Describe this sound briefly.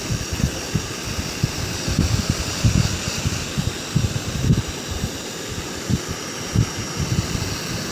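Handheld heat gun blowing hot air onto a smartphone's back cover to soften its adhesive: a steady fan whine and hiss, with irregular low thumps of air buffeting the microphone.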